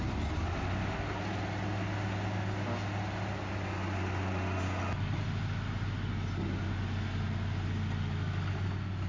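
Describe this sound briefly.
Diesel engines of heavy earthmoving machinery at work, a bulldozer and a ten-wheel dump truck, running steadily with the engine pitch rising and falling as they work under load.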